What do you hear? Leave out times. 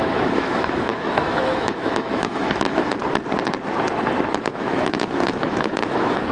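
Fireworks display.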